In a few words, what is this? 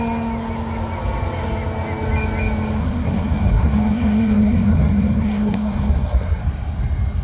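RC airplane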